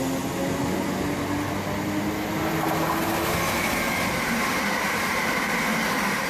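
Electric multiple-unit passenger trains running through the station at speed: steel wheels on rail with a motor whine that drops slightly in pitch as the first train goes by, then the rush of a second train passing from about two and a half seconds in, with a high steady whine over it.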